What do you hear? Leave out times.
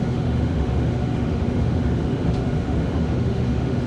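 Running noise inside a JR Shikoku 8000 series electric limited-express car.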